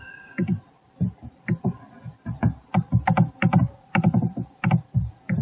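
Computer keyboard and mouse clicking in irregular runs of quick strokes, several a second.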